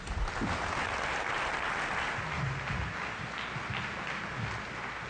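Audience applauding, swelling over the first second or so and then slowly dying down.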